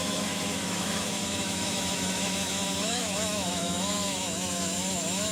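Long-bar gasoline chainsaw running at full throttle while cutting through a large tree trunk. About halfway through, its note starts wavering up and down as the chain works in the cut.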